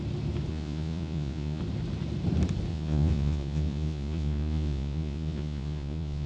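Rain on a moving car and its tyres hissing on the wet road, heard from inside the cabin over the steady low hum of the engine, with a few low thumps about two and a half seconds in.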